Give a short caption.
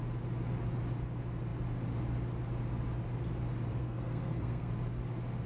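Steady, loud hum of running machinery: a strong low drone with a faint high whine over an even rush of noise, unchanging in level.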